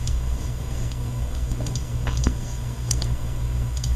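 A few faint, scattered computer mouse clicks over a low, steady hum.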